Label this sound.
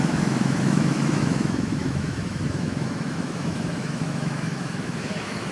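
vehicle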